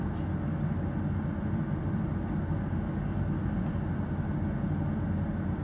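Steady low drone of a bus heard from inside its cabin: the vehicle's engine and running noise, even throughout.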